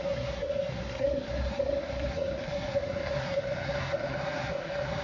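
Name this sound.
level crossing bell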